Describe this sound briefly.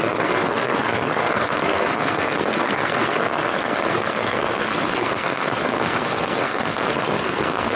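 Steady rain falling: an even, unbroken hiss of countless drops.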